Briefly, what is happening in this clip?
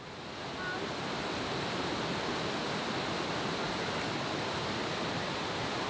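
Waterfall.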